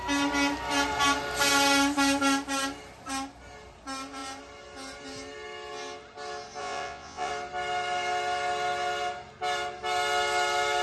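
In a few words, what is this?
air horn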